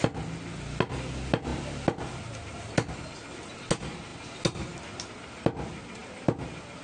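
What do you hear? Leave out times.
Butcher's cleaver chopping mutton into chunks on a wooden chopping block.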